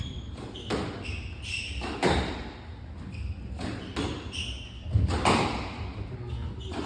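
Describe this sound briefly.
A squash rally on a glass court: the ball struck by rackets and hitting the walls in a string of irregular sharp knocks, with the room's echo after each.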